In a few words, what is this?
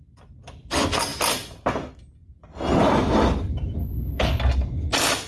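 impact driver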